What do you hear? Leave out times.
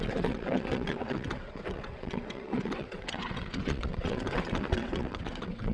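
Mountain bike clattering down a rocky trail: tyres crunching and knocking over rocks and loose stones, with the bike rattling in quick irregular knocks.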